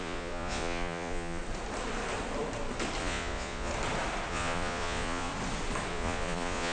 Soundscapes > Indoors
AMBPubl People viewing sculptures at an art gallery with creaking boards, Ronneby, Sweden
Recorded 14:56 04/05/25 Inside the Ronneby culture center, there’s a touring Swedish sculptors' installation which is placed in the largest hall. People take informational papers and walk around and converse while observing the works. There’s plenty of creaking from the wooden floorboards and reverb in the hall. Zoom H5 recorder, track length cut otherwise unedited.
Art, Boards, Creaking, Culture, Echo, Field-Recording, Floor, Gallery, Hall, Murmur, Papers, People, Reverb, Ronneby, Sweden, Swedish, Talking, Walking, Wooden